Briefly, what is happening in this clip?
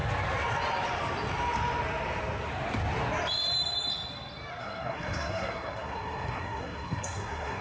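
A basketball bouncing on a hardwood gym floor in irregular thumps as players dribble, over a background of voices from players and spectators.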